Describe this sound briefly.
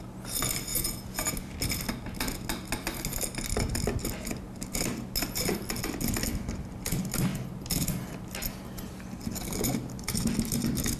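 Aluminium extrusion and metal brackets of a robot chassis being handled and fitted together.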